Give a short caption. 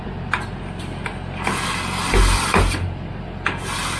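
Semi truck's diesel engine idling.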